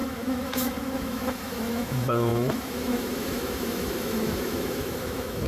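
A mass of agitated honeybees flying out of an opened wall cavity, a steady buzzing hum; the beekeeper suspects the colony is Africanized. A brief hum from a man's voice cuts in about two seconds in, and there are a couple of short clicks.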